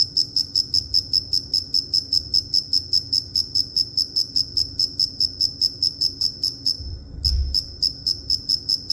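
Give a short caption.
A cricket chirping, a steady run of short, high chirps in quick succession.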